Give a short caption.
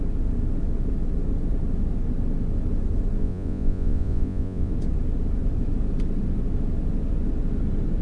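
Steady low rumble of an idling vehicle engine, unchanging throughout.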